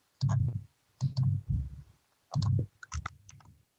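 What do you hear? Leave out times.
Computer mouse clicking.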